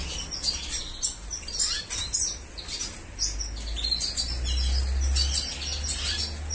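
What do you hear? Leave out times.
Caged finches, goldfinches among them, giving many short, high chirps and calls in quick succession throughout.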